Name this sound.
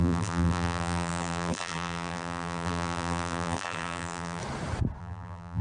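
softball bat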